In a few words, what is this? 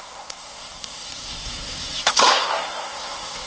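gunshot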